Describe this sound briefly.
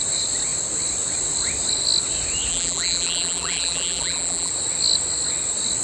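Crickets chirping in a steady night chorus.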